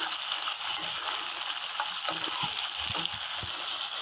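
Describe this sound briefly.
Chopped onions sizzling in hot oil with mustard seeds and curry leaves in a kadai, a steady hiss.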